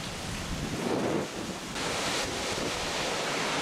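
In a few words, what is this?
wind and rain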